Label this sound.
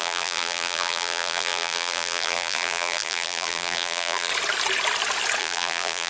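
stream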